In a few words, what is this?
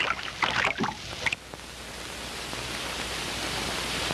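hiss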